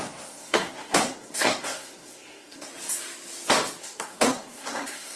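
Thin sheet-metal side panel of a dishwasher being handled against the machine's frame: irregular sharp knocks and clatters with quieter scrapes between them.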